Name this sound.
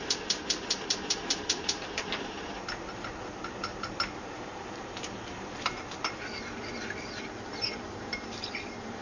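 gas stove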